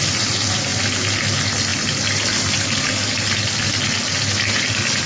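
Pieces of fish frying in hot oil in an aluminium wok: a steady sizzling hiss with fine crackles.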